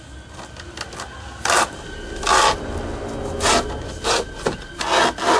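A run of short scraping, rasping strokes, irregular and coming closer together near the end: the sound of something dragging or scratching at a bedroom door in the dark.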